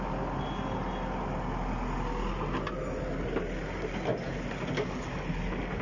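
Diesel engine of a backhoe loader running steadily with a low, even drone.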